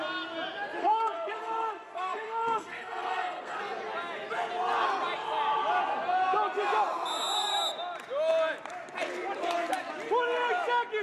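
Spectators and coaches shouting and yelling over one another throughout. About halfway through, a short, high, steady whistle blast sounds.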